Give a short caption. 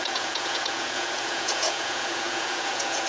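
An unseen animal scratching and digging inside a wall.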